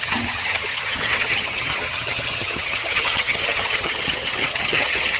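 Many fish thrashing in the shallow water of a seine net drawn tight, a continuous splashing made up of many small, sharp splashes.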